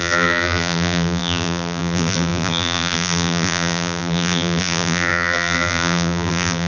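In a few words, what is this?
sheep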